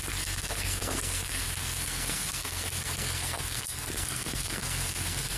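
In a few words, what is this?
rain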